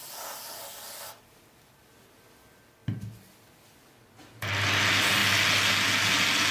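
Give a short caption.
Aerosol can of protective coating spraying in three bursts of hiss.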